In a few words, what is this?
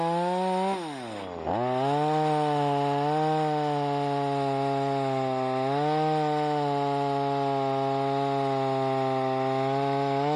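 chainsaw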